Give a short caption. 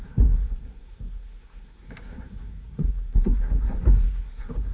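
Irregular low thumps and knocks on a plastic fishing kayak's hull, with water disturbance, as a hooked snook is fought beside the boat and brought aboard.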